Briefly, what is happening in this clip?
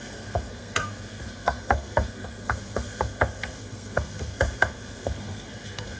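Wooden spatula knocking and scraping against a nonstick wok while raw minced meat is broken up and stirred.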